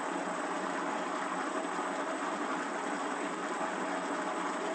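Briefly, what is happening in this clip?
Agitator of a liquid detergent mixing tank running steadily: a constant machine drone with a thin, steady high whine above it.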